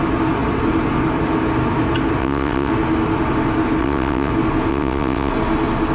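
Commercial induction cooker running with a wok of water on it: a steady whirring from its cooling fan with a constant hum.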